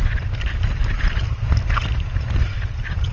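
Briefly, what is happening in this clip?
Wind buffeting the camera microphone in a steady low rumble, with a few light clicks and scuffs scattered through it.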